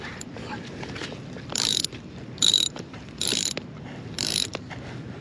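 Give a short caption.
Farm jack being pumped to tension a chain.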